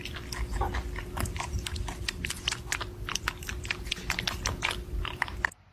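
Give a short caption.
Kittens eating noisily from a metal bowl: a rapid, uneven run of wet smacking and lapping clicks, over a steady low hum.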